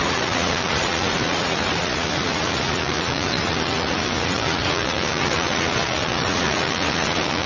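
Heavy rain pouring down under a metal-roofed shelter, a loud steady hiss with no letup.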